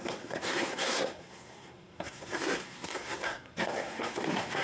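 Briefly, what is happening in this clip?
Cardboard shipping box being opened and a rifle barrel assembly lifted out of its foam wrap: handling noise of cardboard and foam packing sheet in irregular bursts.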